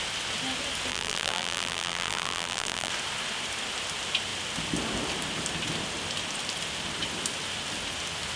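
Heavy rain from a hailstorm pouring steadily, with scattered sharp ticks of impacts on nearby surfaces. A brief low rumble comes about halfway through.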